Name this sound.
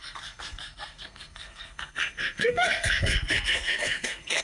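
laughter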